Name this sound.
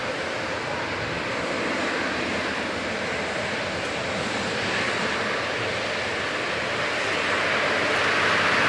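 jet engine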